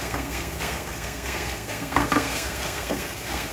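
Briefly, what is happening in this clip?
Wooden spatula stirring a thick catfish curry in a pan, with soft wet scraping and a few short knocks against the pan.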